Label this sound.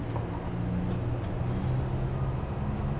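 car engine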